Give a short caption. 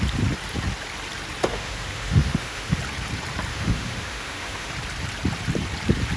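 Water running down a stony track, with irregular low rumbles and a few sharp clicks of stones knocking together as rocks are packed around a stuck 4x4's front wheel.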